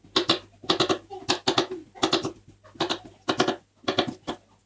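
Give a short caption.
Knife chopping capsicum (bell pepper) into square pieces on a cutting board.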